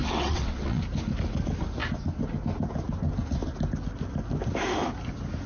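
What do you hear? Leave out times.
Chow Chow mother dog panting and sniffing close by, a quick run of soft breaths.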